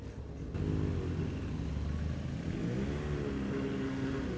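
Motorcycle engine pulling away, coming in under a second in, its pitch climbing and then dropping back as it accelerates and shifts.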